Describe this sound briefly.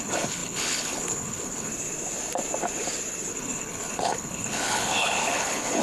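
Crickets chirping in one steady high trill.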